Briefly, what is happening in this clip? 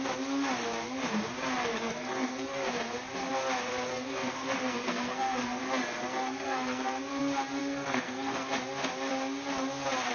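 A grass-cutting machine's motor runs under load, its pitch wavering up and down as it cuts through grass.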